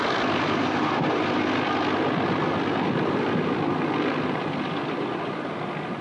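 Heavy tanker helicopter, a Sikorsky S-64 Skycrane, flying away: a steady rotor and turbine drone that slowly fades.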